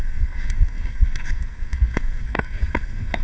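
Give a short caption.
Mountain bike riding on a dirt trail: a steady low rumble of wind on the microphone and tyres on the ground, with sharp clicks and knocks as the bike rattles over bumps.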